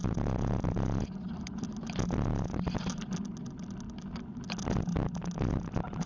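Wind rumbling over the camera microphone while cycling, with rattling as the bike rides over a bumpy dirt path. The rumble eases for a few seconds partway through, then comes back.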